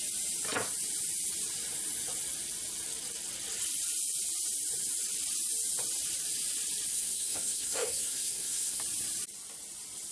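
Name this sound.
frying butter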